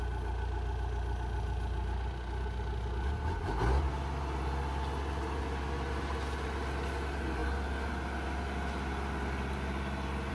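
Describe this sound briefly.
Kubota DC-105X tracked combine harvester's diesel engine running steadily.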